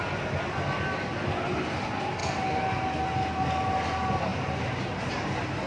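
Busy eating-place ambience: indistinct background chatter over a steady low hum.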